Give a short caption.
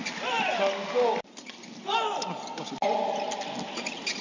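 Badminton doubles rallies: rackets hitting the shuttlecock in sharp clicks and court shoes squeaking on the mat in short falling squeals, over the voices and shouts of an arena crowd.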